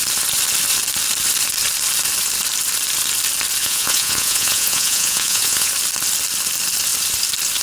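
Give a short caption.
Chunks of meat covered in red chili paste sizzling and crackling in a hot frying pan.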